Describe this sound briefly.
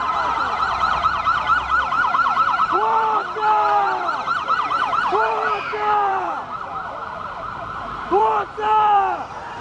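Police vehicle sirens in a fast, continuous warbling yelp, several overlapping as the convoy leaves.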